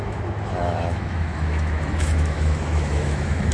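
Low, steady hum of an idling vehicle engine, dropping slightly in pitch about a second in, over faint traffic noise.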